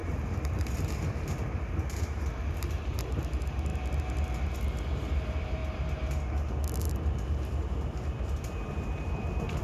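Steady ride rumble inside a Berlin GT6NU low-floor tram running along the track, the wheels and running gear heard through the car's floor. There is a faint whine in the middle, a click about seven seconds in, and a thin higher whine near the end.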